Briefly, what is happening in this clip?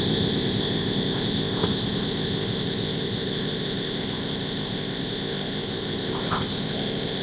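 Steady outdoor background drone.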